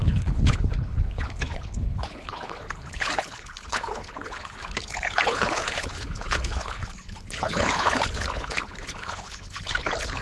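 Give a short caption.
Canoe paddle strokes: the blades dip and pull through calm creek water with irregular splashes and drips.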